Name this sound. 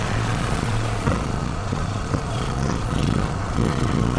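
cat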